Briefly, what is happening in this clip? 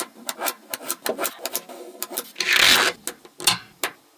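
Small neodymium magnetic balls clicking sharply as they snap onto one another, with scraping and rattling as clumps of them are pushed and slid across a hard tabletop.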